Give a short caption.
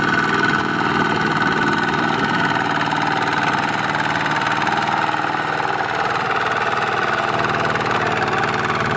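Single-cylinder diesel engine of a two-wheel walking tractor running steadily as it drags a trailer loaded with rice sacks through sticky mud.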